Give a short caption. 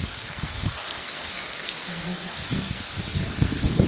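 Heavy rain falling, a steady even hiss of drops on roofs and ground.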